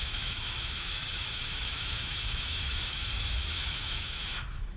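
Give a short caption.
Wind buffeting the microphone of a camera on a moving motorcycle, a steady rumbling rush with the bike's engine and tyre noise underneath.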